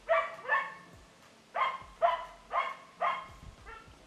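Dog barking: six short, sharp barks coming in pairs.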